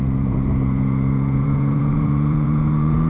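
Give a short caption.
Motorcycle engine heard from the bike over road and wind noise.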